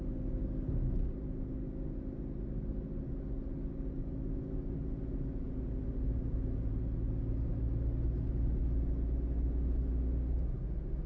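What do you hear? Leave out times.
Car being driven: a steady low rumble of engine and road noise, with engine tones that shift slightly in pitch as the speed changes.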